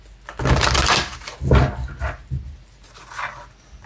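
A deck of tarot cards being shuffled by hand: a few quick rustling bursts, the loudest about half a second in, then fainter handling of the cards.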